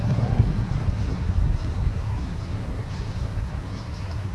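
Outdoor ambience: a steady low rumble with a few faint, brief bird chirps.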